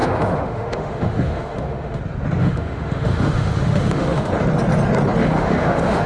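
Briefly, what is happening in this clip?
Honda CB150R motorcycle being ridden on the road, its engine running under a steady rushing noise.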